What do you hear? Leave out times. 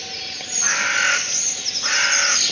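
Wild birds singing and chirping.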